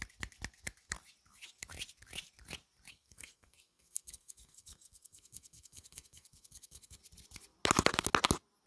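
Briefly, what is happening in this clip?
Fingers and palm scratching and rubbing on sheetrock (painted gypsum drywall).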